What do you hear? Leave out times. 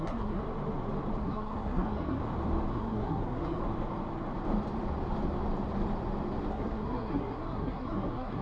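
Vehicle cruising at highway speed, heard from inside the cab: a steady engine drone with constant tyre and road noise.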